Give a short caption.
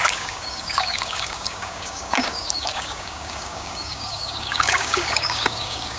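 Shallow water splashing and sloshing in irregular bursts as hands and a plastic bucket move through it while someone wades, with two sharp clicks.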